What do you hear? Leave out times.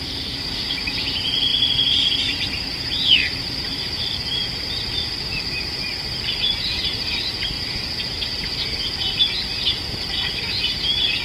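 Steady, unbroken high-pitched insect drone.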